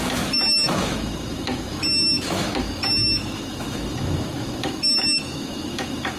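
Growatt SPF5000ES hybrid inverter's control panel beeping as its buttons are pressed: about four short high beeps, a second or two apart, with faint button clicks between. These are keypress beeps while the float charging voltage is being stepped through in the settings menu.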